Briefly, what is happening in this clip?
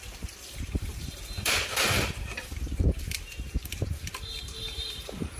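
Kitchen work sounds: scattered light knocks and clatter.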